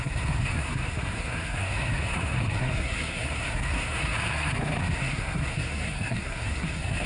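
Steady low rumble with a hiss above it: wind and boat noise aboard a sportfishing boat at sea.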